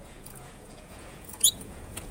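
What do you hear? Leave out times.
Caged Gulsar, a small finch-like songbird, giving a few short, high chirps spread through.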